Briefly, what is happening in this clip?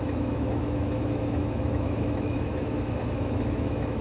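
Diesel engine of heavy clean-up machinery running steadily at a constant speed, a loud unchanging hum, with a few faint clicks.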